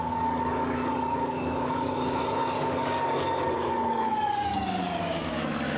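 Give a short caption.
A propeller aircraft flying past: a loud, steady engine note with a high propeller tone that slides down in pitch as the plane passes.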